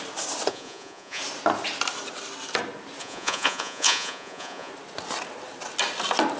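Thin wooden veneer strips being handled and laid down on a wooden workbench: scattered light clacks and sliding scrapes, the sharpest clack about four seconds in and another about six seconds in.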